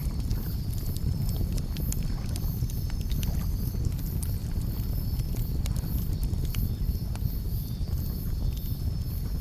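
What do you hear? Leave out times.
Wood campfire crackling, with many sharp pops over a low rumble of flames.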